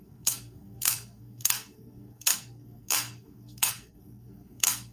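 Toyota coil-on-plug ignition coil pack firing into an inline spark tester, a sharp snap each time its primary lead is pulsed on the battery: seven snaps at an uneven pace, about one every second or less. The coil is sparking strongly, a sign that it is in good condition.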